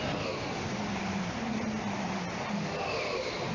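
Greater Anglia Class 745 electric multiple unit passing at speed close by: a loud, steady rush of wheels on rail and air, with a low hum that wavers in pitch.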